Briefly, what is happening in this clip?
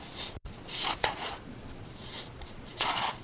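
Strip of 120 roll film being fed into a stainless-steel wire spiral reel by hand.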